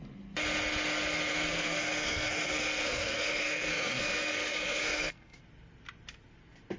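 Hot-air heat gun running for about five seconds, a steady blowing rush over a low motor hum, switched on about half a second in and cut off abruptly, as used to shrink heat-shrink tubing over soldered leads. A few faint clicks follow.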